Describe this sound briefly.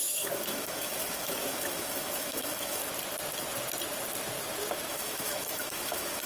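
A diver breathing through a scuba regulator underwater.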